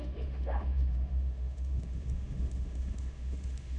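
Wind buffeting an action camera's microphone: a steady low rumble. A short snatch of a voice comes in under a second in.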